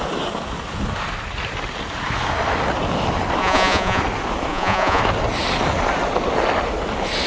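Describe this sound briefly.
Wind buffeting the microphone of a skier's camera.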